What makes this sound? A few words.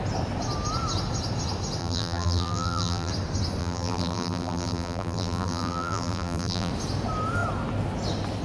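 bird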